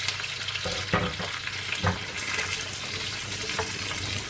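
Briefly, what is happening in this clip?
Garlic, ginger and shallots sizzling in hot oil in a stainless steel wok, with the spatula scraping and knocking against the pan as they are stirred.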